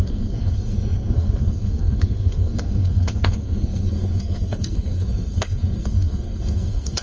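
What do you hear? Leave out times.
Wood fire of split firewood burning briskly.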